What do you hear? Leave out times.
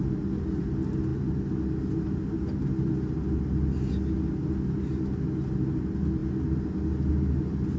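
Steady low rumble of cabin noise inside a Boeing 747-8 Intercontinental airliner on the ground before takeoff, with a few faint ticks.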